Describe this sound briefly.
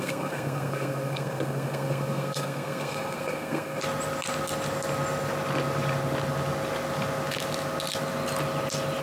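Close-miked eating: scattered bites and crunches with chewing in between.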